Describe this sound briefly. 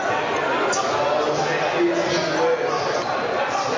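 A basketball dribbled on a hardwood gym floor amid steady crowd chatter, echoing in a large gymnasium.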